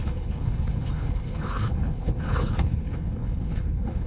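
Close-up eating sounds: chewing a crusty baguette sandwich, with two short crunchy bursts a little before and after the middle, over a steady low rumble.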